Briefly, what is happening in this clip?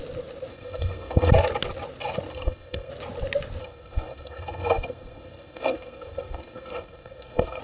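Muffled underwater sound from a camera hanging in the sea on a fishing line: faint water noise and a low steady hum, with scattered knocks and clicks.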